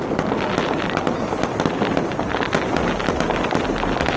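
Aerial fireworks shells bursting in a rapid, irregular run of sharp bangs, about three or four a second.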